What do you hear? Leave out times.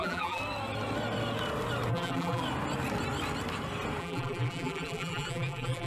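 Peg Perego 12-volt electric ride-on toy tractor driving across grass, its motors giving a low steady hum.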